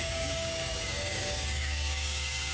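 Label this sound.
hum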